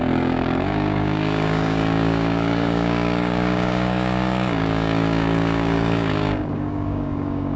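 Honda Africa Twin 1100's parallel-twin engine and exhaust pulling hard under acceleration, its pitch rising through each gear and dropping at three upshifts: about a second in, just before five seconds and around six and a half seconds. After the last shift the note holds steady.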